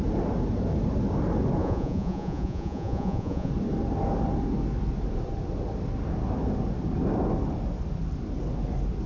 Air traffic noise on a windy summers afternoon in Brockwell Park in Brixton, London.
London, UK, 26 July, 16:57